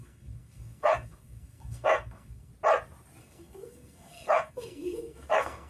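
A dog barking six times in short, single barks, roughly a second apart with a longer pause in the middle.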